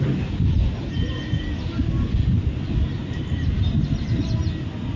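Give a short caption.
Outdoor background noise, a steady low rumble, with faint bird chirps here and there.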